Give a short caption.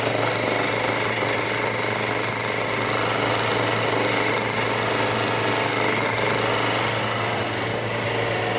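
Handheld percussion massage gun running steadily.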